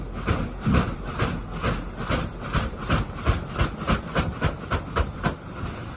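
Wheat grain being scooped by hand into a woven plastic sack, a rushing, rattling pour of grain with each scoop in a steady rhythm of about three to four scoops a second, stopping shortly before the end.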